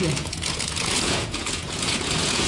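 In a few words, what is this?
plastic bag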